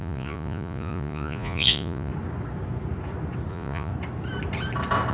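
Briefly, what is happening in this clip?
Pet budgerigars (parakeets) chirping and chattering in irregular bursts.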